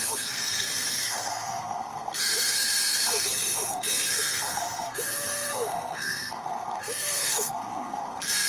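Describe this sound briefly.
Huina radio-controlled toy excavator's electric motors and gears whirring in short stop-start spells as the arm and bucket dig. Each movement spins up with a brief rising tone and winds down with a falling one, several times over.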